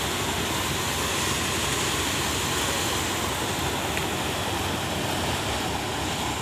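Motorized paddy thresher running steadily while threshing rice sheaves, a continuous mechanical drone.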